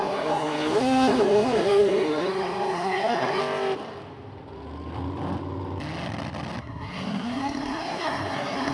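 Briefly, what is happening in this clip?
Mud bog trucks' engines revving hard at high rpm as they drive through deep mud, the pitch climbing and wavering with the throttle.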